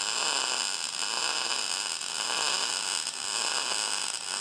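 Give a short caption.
A few light clicks as a C-clamp and steel ring are handled.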